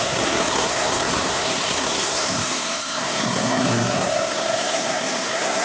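Corded electric jigsaw cutting through OSB board, the motor running steadily with the blade sawing, easing briefly about three seconds in.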